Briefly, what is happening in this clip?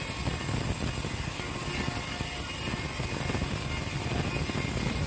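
Homemade bandsaw mill running steadily while a teak plank is sawn and fed along its table.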